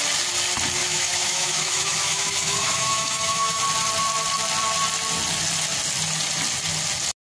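Tomato-and-spice masala frying in oil in an aluminium pot, a steady sizzling hiss. It cuts off abruptly about seven seconds in and returns more quietly.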